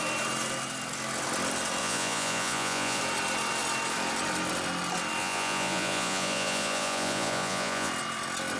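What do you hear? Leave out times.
Radio-controlled scale model Liebherr 576 wheel loader driving in sand: a steady motor hum with a high whine that steps up and down in pitch several times.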